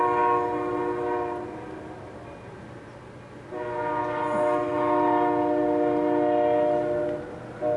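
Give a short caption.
Diesel freight locomotive's air horn, several notes sounding at once, blowing the grade-crossing signal.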